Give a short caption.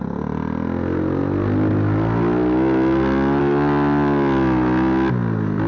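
A 110 cc mini quad's engine revving up as it rides.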